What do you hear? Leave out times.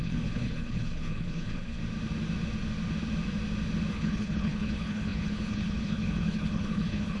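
Piper PA-34 Seneca's twin piston engines and propellers droning steadily on approach, heard from inside the cockpit.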